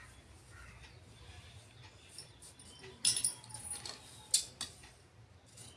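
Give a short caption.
Large tailoring scissors cutting through folded cotton fabric on a hard floor: a run of irregular snips and crisp scraping cuts.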